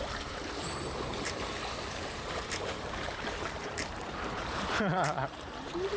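Small waves washing over a rocky shoreline, with wind rumbling on the microphone and a few faint clicks. A short voiced exclamation comes near the end.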